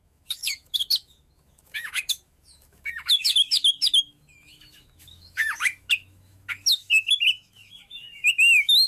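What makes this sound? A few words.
magpie-robin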